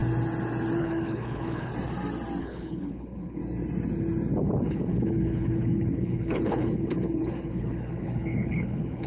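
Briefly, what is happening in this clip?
John Deere 60G compact excavator working: its diesel engine and hydraulics run with a steady hum.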